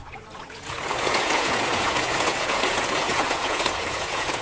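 A crowd of koi splashing and thrashing at the water surface while feeding: a dense spattering of many small splashes that starts up about a second in and keeps on steadily.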